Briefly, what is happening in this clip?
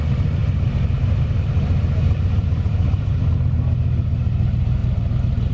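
Old hot rod and custom car engines running low and steady as the cars roll slowly past.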